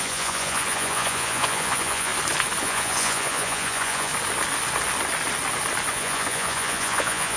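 A steady chorus of frogs calling, with a constant high-pitched whine over it.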